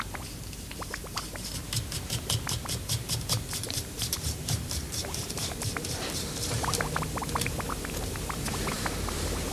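Quick, light clicking and tapping of a utensil working in a metal pot, about five clicks a second, thinning out in the last few seconds, over a low steady hum.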